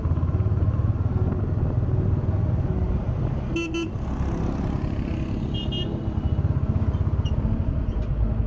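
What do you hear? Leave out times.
Royal Enfield Hunter 350's single-cylinder engine running through its stock exhaust while riding in city traffic. Vehicle horns toot several times.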